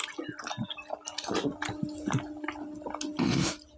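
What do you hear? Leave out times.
Wet, squishy slurping and smacking of ripe papaya flesh being bitten and sucked off the skin, a run of short irregular mouth clicks.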